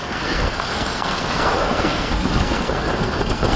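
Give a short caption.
E-mountain bike riding fast down a rough, wet trail: a continuous rumble of tyres and wind on the microphone, broken by many knocks and rattles from the bike over bumps.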